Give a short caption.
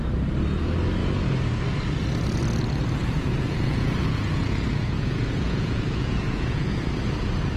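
Street traffic noise with motorbikes passing.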